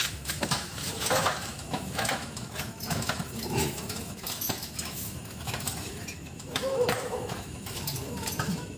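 Sheet-metal panels and casing parts of a Mitsubishi inverter air conditioner's outdoor unit being handled and fitted back together during reassembly: a run of quick metallic clanks, clicks and rattles.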